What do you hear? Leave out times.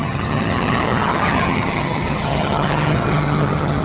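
Road traffic passing: vehicles go by in swells of engine and tyre noise.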